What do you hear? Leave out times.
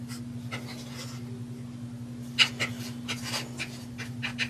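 Wooden craft stick stirring acrylic paint in a small plastic cup.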